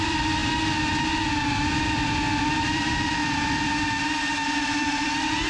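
Brushless motors and propellers of a Cinelog 35 FPV cinewhoop drone, heard through the GoPro mounted on it: a steady buzzing whine with a slight wobble in pitch.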